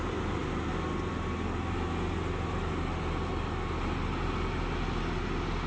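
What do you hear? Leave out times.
Heavy diesel engines of earthmoving machines, a motor grader grading loose soil, running steadily. Part-way through, the sound changes abruptly to a different steady engine note, with the grader and a road roller running together.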